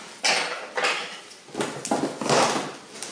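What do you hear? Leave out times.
Plastic stretch wrap crinkling and crackling as it is pulled and torn off cardboard boxes.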